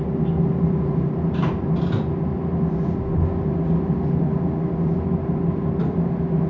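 Steady hum and running noise inside the front of a Shin-Keisei 8800 series electric train as it moves slowly along a station platform, with two sharp clicks about one and a half seconds in.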